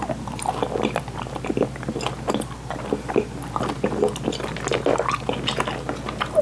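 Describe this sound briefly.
Close-miked, open-mouthed chewing of sticky Swedish candy: continuous, irregular wet smacks and clicks as the candy sticks to the teeth.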